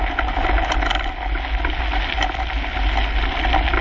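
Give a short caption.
Kona Coiler mountain bike rolling fast over a gravel trail, heard through a handlebar-mounted action camera: a steady low wind rumble with constant rattling and chatter of the tyres and bike over the loose surface.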